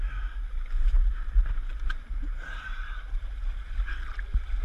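Low rumble of wind and handling noise on a body-worn camera's microphone, with muddy water sloshing as a runner wades through it.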